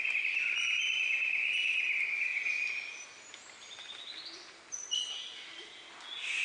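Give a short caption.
Rainforest morning bird chorus with calls of spotted catbirds and Lewin's honeyeaters.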